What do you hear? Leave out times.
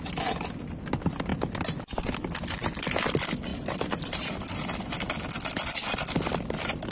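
Plastic instant-noodle seasoning sachets crinkling and tearing as they are torn open and squeezed out over a pot of noodles, with irregular small clicks.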